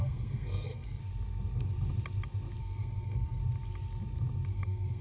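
Twin outboard motors running with the boat under way, a steady low drone mixed with wind noise on the microphone.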